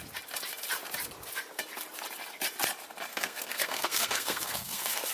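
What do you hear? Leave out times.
Footsteps crunching in dry, frozen snow.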